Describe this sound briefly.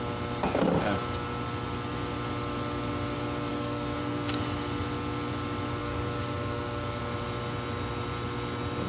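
Steady electrical hum with many even overtones, unchanging throughout.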